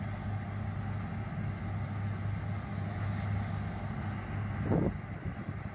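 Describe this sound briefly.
John Deere combine harvester working in wheat: a steady engine and threshing drone with a low hum, getting a little louder as it comes closer.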